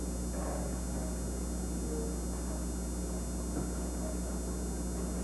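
Steady electrical mains hum in the audio line, with a thin high buzz of evenly spaced overtones above it.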